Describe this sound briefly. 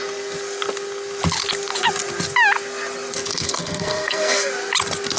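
Small clicks and taps of a metal crimp terminal and wire being handled and fitted together by hand, over a steady hum.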